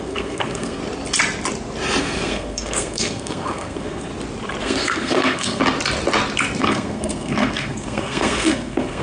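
A person chewing mouthfuls of rice and chicken adobo eaten by hand: quiet, wet mouth clicks and chewing, growing denser about halfway through.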